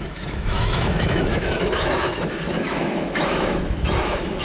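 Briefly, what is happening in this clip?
Arrma Kraton V4 RC monster truck driven in short bursts of throttle.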